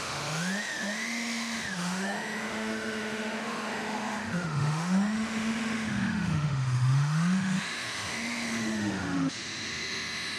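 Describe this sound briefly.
Ski-Doo 500cc two-stroke snowmobile engine revving at speed.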